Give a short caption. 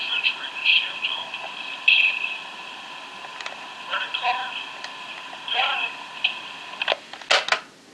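Talkboy cassette recorder playing back recorded movie dialogue at its slowed speed through its small speaker: tinny, drawn-out voices that can't be made out, over a faint hiss and a steady thin tone.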